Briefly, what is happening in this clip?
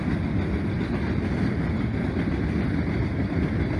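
Freight train of covered hopper cars rolling past: a steady rumble of wheels on rail that does not let up.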